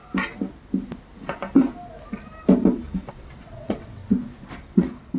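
Hands turning a sewn fabric mask right side out and patting and smoothing it flat on a table: a string of soft, irregular taps and fabric rustles, two or three a second.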